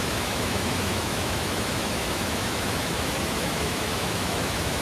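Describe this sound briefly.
Mountain waterfall pouring steadily: an even, unbroken rush of falling water that does not change in level.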